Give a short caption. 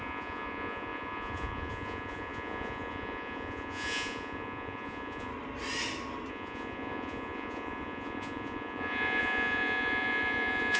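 O scale model diesel trains running on the layout's track with a steady rolling hum.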